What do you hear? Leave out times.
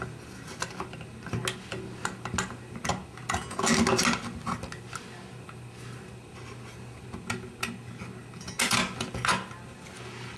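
Irregular light clicks, taps and scrapes of small parts being worked inside the open metal body of a Bolex D8L 8mm film camera as its horizontal gear is pushed into place and the plate refitted.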